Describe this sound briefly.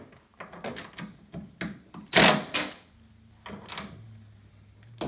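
Cordless drill running in several short bursts as it drives and tightens fasteners under the wooden rail of a pool table.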